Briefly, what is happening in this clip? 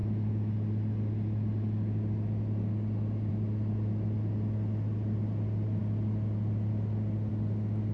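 Steady, deep drone of a light aircraft's engine and propeller heard inside the cabin in cruise flight.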